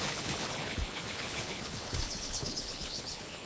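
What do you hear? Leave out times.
Insects chirring in a fast, even pulse over a steady outdoor hiss, with a few soft low thuds.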